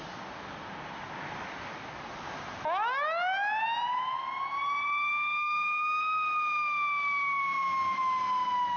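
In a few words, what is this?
fire engine siren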